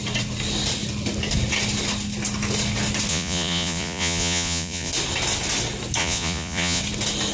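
Shop room tone: a steady low hum with scattered soft clicks and rustles, and a sharper knock about one and a half seconds in.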